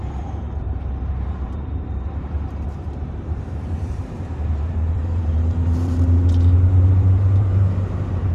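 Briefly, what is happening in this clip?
Steady engine and road noise heard from inside the cab of a moving vehicle on a highway.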